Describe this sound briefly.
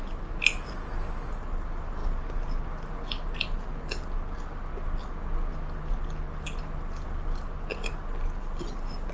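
Close-miked chewing of sauce-soaked fries, with many short, irregular wet mouth clicks and smacks.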